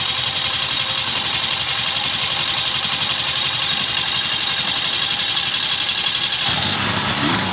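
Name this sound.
snowmobile engine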